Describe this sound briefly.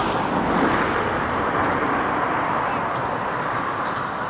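A vehicle passing by.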